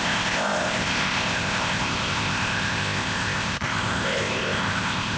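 Steady low droning hum of a machine running, over an even hiss, which cuts out for an instant about three and a half seconds in.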